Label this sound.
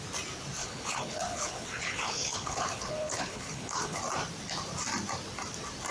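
fabric handling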